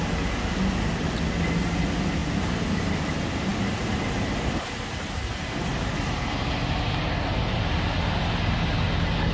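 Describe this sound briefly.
2008 Nissan Rogue's 2.5-litre four-cylinder engine idling steadily, heard around the car and close to its tailpipe.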